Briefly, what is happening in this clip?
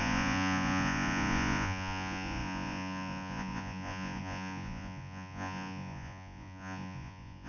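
Yamaha YZ426F's four-stroke single-cylinder engine being ridden off-road.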